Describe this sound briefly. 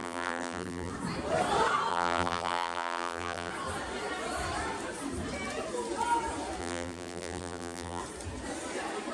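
Several people talking at once, their voices overlapping into a continuous chatter.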